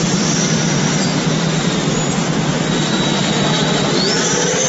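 Whine of the twin 64 mm electric ducted fans on a Freewing F-14 Tomcat RC jet in flight. The whine rises in pitch and grows louder about three and a half seconds in, as the fans spool up.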